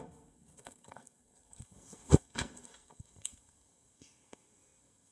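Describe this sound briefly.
A few knocks and thuds right at the recording phone as it is bumped and moved about on a wooden floor.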